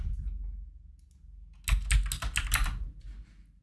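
Computer keyboard keystrokes: a couple of clicks right at the start, then a quick run of typing about two seconds in, entering a scale value.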